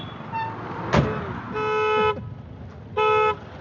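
A sharp thump about a second in, then a vehicle horn honks twice, a longer honk followed about a second later by a short one.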